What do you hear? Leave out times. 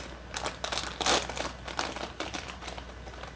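Thin clear plastic packaging bag crinkling as it is handled.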